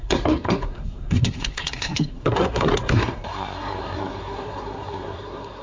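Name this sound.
coffee machine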